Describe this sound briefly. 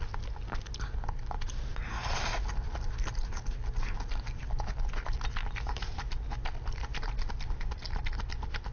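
Close-miked eating: a person chewing and biting food, with a few sharp crunches standing out, over a steady low hum.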